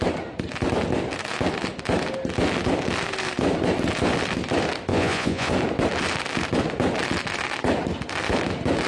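Aerial fireworks going off in a continuous barrage, several bangs and crackles a second.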